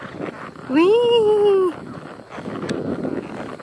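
A rider's voice calling a long, drawn-out "weee" for about a second, rising then slowly falling in pitch, over steady outdoor background noise.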